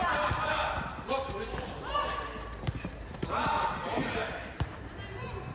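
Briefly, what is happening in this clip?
Voices shouting during an indoor youth football game, over the ball being kicked and bouncing off the turf and boards several times.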